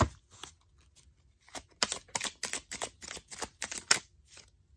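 Deck of tarot cards being shuffled by hand: a single thump about a quarter second in, then a quick run of sharp card clicks for about two and a half seconds that stops before the end.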